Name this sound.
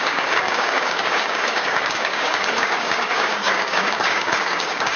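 applause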